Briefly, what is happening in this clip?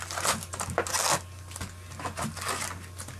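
Foil trading-card packs crinkling and rustling as they are pulled by hand from a cardboard hobby box and set down on a stack, in a few short irregular bursts.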